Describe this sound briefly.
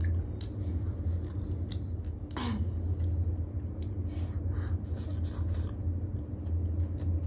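Close-miked eating: bites and chewing of a crisp fried snack, many small crunches and mouth clicks at irregular intervals, over a steady low hum.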